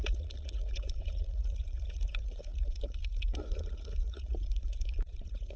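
Underwater water sound: a steady low rumble with scattered faint clicks, swelling about three and a half seconds in and again near the end.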